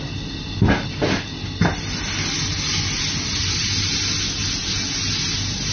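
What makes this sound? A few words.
paint sprayer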